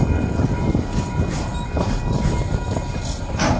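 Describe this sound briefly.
KiwiRail container freight train's wagons rolling past at close range: a steady rumble of steel wheels on rail with clicks as wheels cross rail joints.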